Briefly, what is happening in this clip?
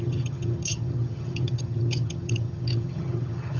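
Scattered faint clicks and light rattles of plastic Lego pieces being handled and set down.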